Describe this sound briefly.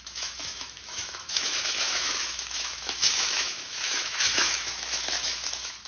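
Strips of small plastic drill bags from a diamond painting kit crinkling as they are handled and unfolded: an irregular plastic rustle with many short crackles.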